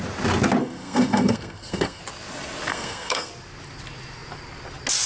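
Knocks and rattles of a campervan's exterior storage compartment being handled, with a single sharp knock about three seconds in. Near the end a garden hose starts spraying water with a steady hiss.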